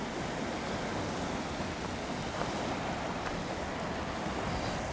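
Steady wind blowing across the microphone, a constant rushing with uneven low rumble.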